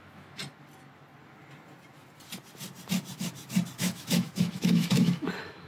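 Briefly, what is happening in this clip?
Knife cutting through grilled char siu pork on a chopping board, in several runs of quick strokes with short pauses between.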